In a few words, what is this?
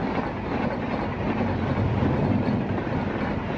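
train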